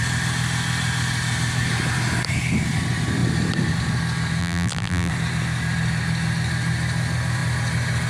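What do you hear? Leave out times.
Chevrolet Silverado 1500 pickup's gasoline engine idling steadily, with a jump-starter pack clamped to its battery.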